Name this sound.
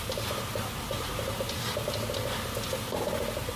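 frying food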